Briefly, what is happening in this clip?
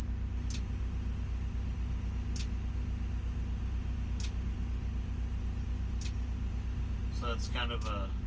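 The crane's diesel engine running steadily, heard from inside the operator's cab.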